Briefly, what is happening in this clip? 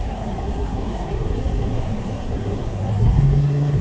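Passenger train heard from inside the carriage while running: a steady low rumble of wheels on track.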